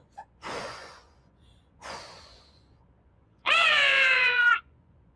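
Puffs of breath blown into a rubber balloon, heard as three short hisses. About three and a half seconds in comes a loud, pitched squeal lasting about a second that drops in pitch and then holds.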